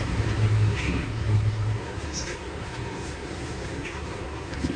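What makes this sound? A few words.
room tone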